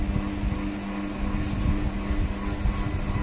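Portable projector running while it plays a film: a steady hum with a low drone and a few faint hissy swells near the middle and end, from its cooling fan and its built-in speaker playing a space-scene soundtrack.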